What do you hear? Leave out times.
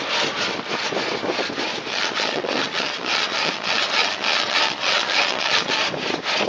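1891 Ireland straight-line drag saw cutting through a log: its long reciprocating blade rasps back and forth.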